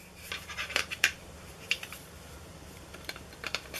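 Scattered light clicks and taps of a plastic camera clamp mount and its segmented flexible extension arm being handled, about half a dozen in all, over a steady low hum.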